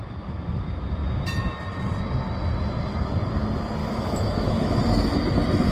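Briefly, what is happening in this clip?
Alstom NGT DX DD low-floor tram drawing near and passing close by.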